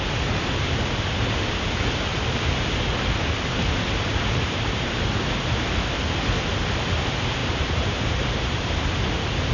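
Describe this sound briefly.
Waterfall rushing steadily: a constant, even noise of falling water with no change in level.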